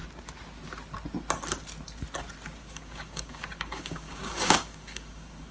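Kirkland Stretch-Tite plastic cling wrap being pulled from its box and handled: faint crinkles and light clicks, with a louder crackle a little after four seconds in and another near the end.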